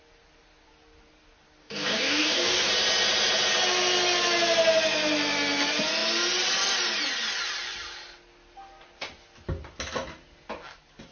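Corded Bosch electric drill running at the wooden neck of a lever harp. It starts about one and a half seconds in and runs steadily for about five seconds, then its pitch slides down as it winds to a stop. A few light knocks follow as it is handled.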